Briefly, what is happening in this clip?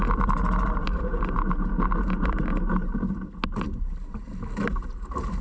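A small boat's motor runs steadily.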